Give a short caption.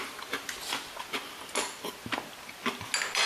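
Crunchy snack mix, dry coated green peas and sticks, being chewed.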